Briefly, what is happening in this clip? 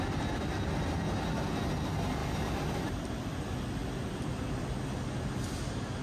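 Steady hum of a standing LNER Azuma train at a station platform, the sound changing abruptly a few times where shots are cut together.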